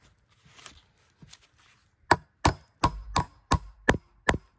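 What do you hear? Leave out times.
A hammer driving a nail into wood.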